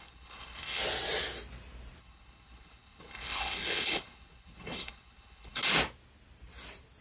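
A felt-tip marker rubbing along a plywood floor in scratchy strokes of about a second each, drawing faux board lines. About five and a half seconds in comes one sharp tap, the loudest sound, as of a straightedge or marker knocking on the floor.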